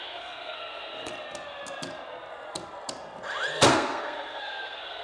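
DeWalt cordless finish nailer shooting a nail through a plinth block into a stud. A short rising whine as its flywheel motor spins up, a sharp crack of the shot about four seconds in, then a falling whine as the flywheel winds down. The fading whine of the previous shot runs through the first second or so.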